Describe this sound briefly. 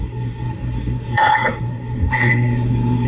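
Farberware microwave oven.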